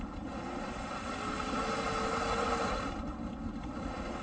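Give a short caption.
Eureka PowerSpeed vacuum cleaner's motor running in repeating surges.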